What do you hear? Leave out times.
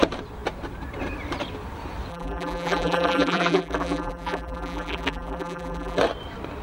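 Scattered knocks and clicks of a gloved hand working at the engine sump and on a plastic oil drain pan.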